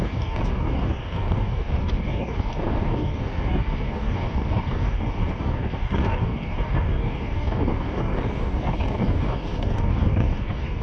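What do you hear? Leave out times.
Steady, loud rumble of a vehicle under way, with a faint steady whine and irregular gusts of noise over it.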